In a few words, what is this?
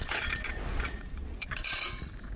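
steel bowl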